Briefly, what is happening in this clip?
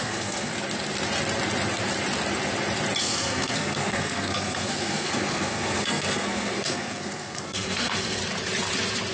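Food sizzling in oil in a stainless steel frying pan, with scattered sharp pops and clicks.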